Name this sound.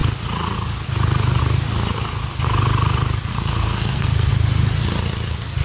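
cat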